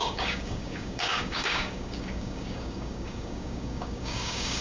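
A metal spoon clinking and scraping against a glass mixing bowl as thick potato batter is stirred, with two sharper clinks about a second and a half and one and a half seconds in. Near the end a steady sizzle starts as batter goes into hot oil in the frying pan.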